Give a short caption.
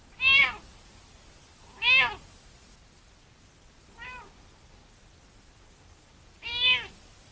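Tabby cat meowing.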